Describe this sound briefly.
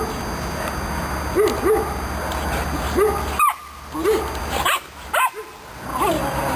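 Romanian Mioritic Shepherd puppies barking and yipping while they play-fight.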